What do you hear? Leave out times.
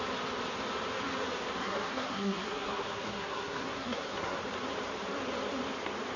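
Honey bees buzzing in a steady hum.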